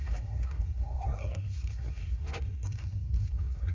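Old pig-tailed macaque sucking milk from a small plastic bottle: irregular wet clicks and smacks of lips on the bottle, over a steady low rumble. A short whistle-like call glides down in pitch about a second in.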